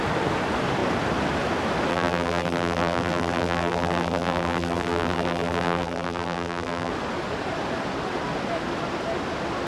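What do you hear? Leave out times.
Steady rush of a rocky mountain creek spilling over boulders and small cascades.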